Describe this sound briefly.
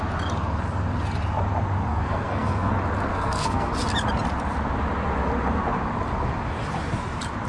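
Steady rumble of road traffic passing on the bridge, with a few sharp clicks and clanks over it.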